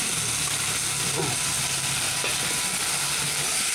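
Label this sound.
cooking pot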